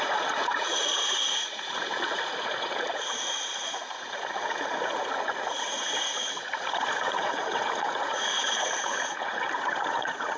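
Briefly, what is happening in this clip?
Scuba diver breathing through a regulator underwater.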